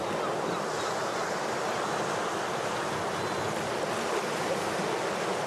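Small sea waves breaking and washing over a pebbly shore, a steady sound of surf.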